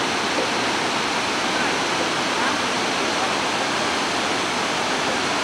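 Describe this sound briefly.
Water rushing steadily over a shallow, ledged waterfall and rapids.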